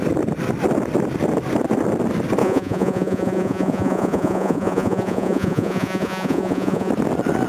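Land Rover Defender's engine running as it wades through a deep ford, water washing around the body, with wind buffeting the microphone.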